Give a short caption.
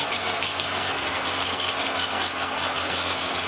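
Biogas-fuelled engine generator set running steadily: a constant low hum with a fast, even firing beat.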